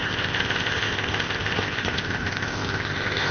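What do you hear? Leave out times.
A steady engine hum running without change.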